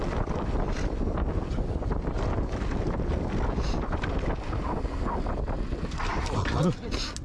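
Wind buffeting the camera microphone as a mountain bike rolls fast down a dirt trail, with steady tyre and chassis rattle over the rough ground. A short voice sound comes near the end as the bike slows.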